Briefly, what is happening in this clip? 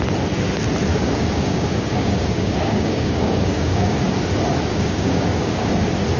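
Steady rumbling machine noise of a deep subway station, heard while riding its long escalator down, with a few faint clicks.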